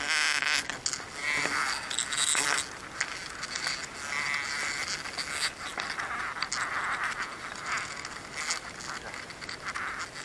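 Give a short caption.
Plastic bags and a thin plastic bottle crinkling and crackling as gloved hands handle them, with scattered sharp clicks.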